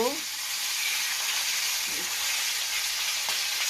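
Floured beef shank pieces sizzling as they brown in oil in a stainless steel frying pan, a steady hiss, with a short click about three and a half seconds in.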